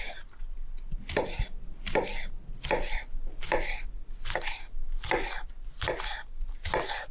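Large knife slicing through a grilled sausage and knocking on a wooden cutting board, a steady run of about a dozen cuts a little more than one a second.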